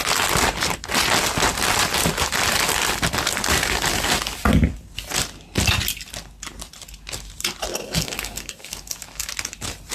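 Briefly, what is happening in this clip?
Clear plastic packaging bag crinkling and rustling as hands pull it open to free a figure.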